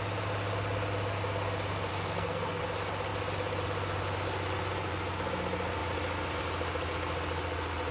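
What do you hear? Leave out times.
John Deere farm tractor engine under heavy, steady load as it drags a weight-transfer sled, holding constant revs.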